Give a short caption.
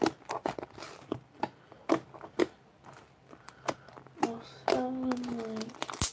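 Slime being squished, stretched and poked by hand, making irregular wet clicks and pops.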